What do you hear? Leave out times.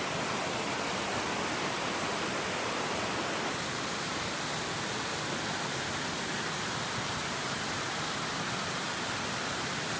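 Steady rush of a waterfall: white water cascading down wet rock slabs.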